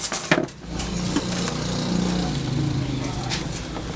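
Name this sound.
fan guard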